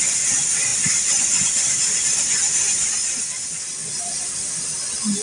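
A steady high hiss throughout, with faint soft squishes of boiled potatoes being crushed by hand in a steel bowl.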